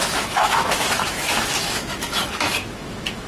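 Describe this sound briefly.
Hand scraper scraping water-softened wallpaper and old cement residue off a wooden log wall in quick, irregular strokes, with brief pauses. At times a wet rag rubs over the wood.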